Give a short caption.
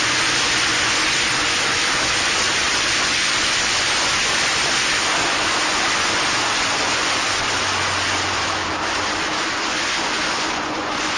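Steady loud wind rush over an action camera's microphone on a Locost racing car at speed. The car's engine is faint beneath it, its pitch drifting slowly up and down.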